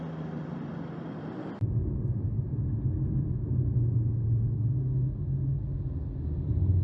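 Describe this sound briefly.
Cabover semi-trucks passing along roads and highways, with diesel engine and tyre noise.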